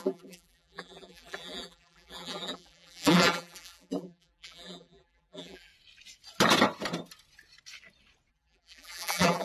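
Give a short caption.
Hollow fired-clay bricks being stacked into a steel wheelbarrow.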